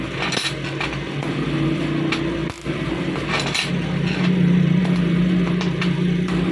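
TIG (argon) welder running as it tack-welds knife blanks: a steady electrical hum, louder in the second half, with short sharp crackles.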